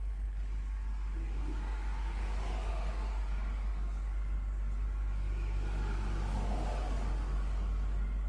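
A string of Union Pacific SD70ACe diesel-electric locomotives running light, heard from a distance as a steady diesel drone and rumble. The sound swells twice, about one and a half to two and a half seconds in and again about five and a half to six and a half seconds in.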